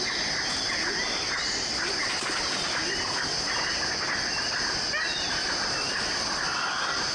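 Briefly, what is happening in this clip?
Forest ambience: a steady, high-pitched insect drone.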